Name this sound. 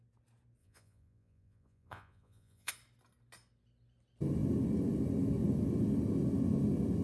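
furnace burner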